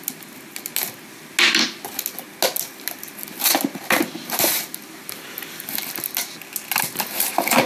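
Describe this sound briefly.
Small cardboard blind box handled and torn open, with scattered taps and rips.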